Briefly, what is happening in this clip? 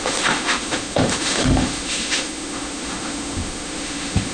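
Foil trading-card packs crinkling and rustling as they are handled and opened, with scattered clicks and taps, over a steady low hum.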